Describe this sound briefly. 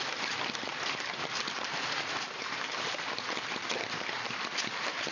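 Heavy rain falling steadily, a dense, even patter of drops.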